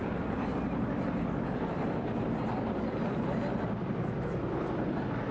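Steady loud background noise: a low rumble with indistinct voices mixed in.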